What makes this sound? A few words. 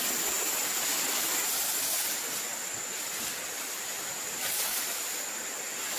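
rustling leaves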